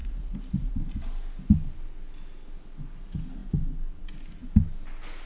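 Dull low thumps, about half a dozen at irregular intervals, over a low hum, picked up close by a desk microphone: handling of the microphone or knocks on the desk it stands on.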